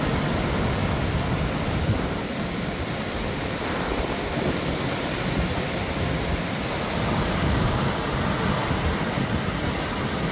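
Hurricane wind rushing steadily through dense trees, with gusts buffeting the microphone in an uneven low rumble.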